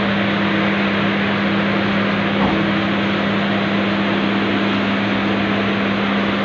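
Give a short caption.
Güntner two-fan evaporator unit in a walk-in freezer running: a steady fan whoosh over a constant low hum.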